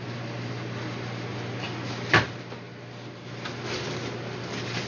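A single sharp knock, like something hard being set down or shut, about two seconds in, over a steady low hum.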